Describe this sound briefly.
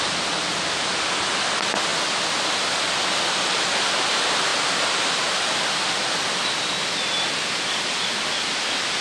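Steady rushing outdoor noise.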